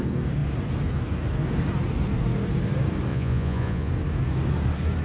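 Steady low rumble of road traffic passing a busy street, with faint voices mixed in.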